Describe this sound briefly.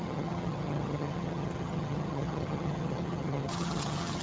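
Heavy rain hitting a car's roof and windscreen over a steady hum of engine and tyres, heard from inside the moving car.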